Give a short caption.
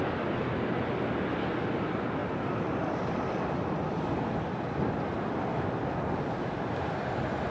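Jet aircraft engines running loud, with faint falling whine tones.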